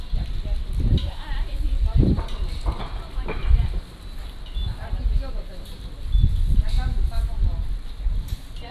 案山里, Magong City - In the temple square
In the temple square, Wind, Birds singing